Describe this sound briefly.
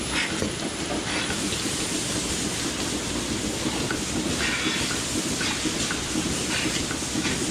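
Steady mechanical rumbling with continual irregular clicking and rattling.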